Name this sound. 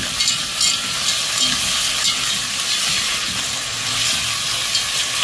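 frying vegetables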